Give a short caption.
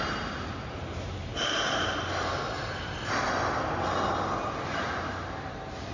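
Edible-nest swiftlet calls.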